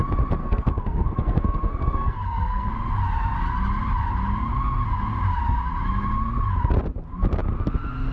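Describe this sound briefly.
Car tyres squealing in three long, wavering screeches as the car slides through corners.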